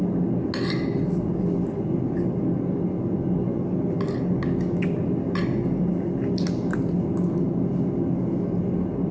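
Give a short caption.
Fork and spoon clinking and scraping against a plate now and then while eating, a dozen or so short sharp clicks spread unevenly, over a steady low hum.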